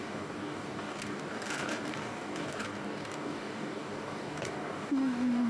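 Light rustling and small clicks as the painting board is shifted on the mat, over a faint steady hum. There is one sharp click about four and a half seconds in, then a short low tone sliding downward near the end.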